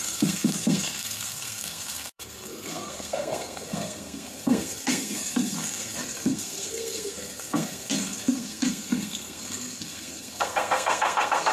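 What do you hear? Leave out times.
Hilsa fish steaks and sliced onions sizzling in hot oil in a frying pan, with a steady hiss.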